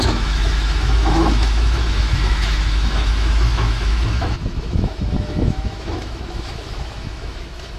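Caterpillar tracked excavator's diesel engine running as its bucket pulls down a brick wall, with crashes and knocks of falling bricks and rubble. A loud crash comes just after the start, and a cluster of thuds about five seconds in.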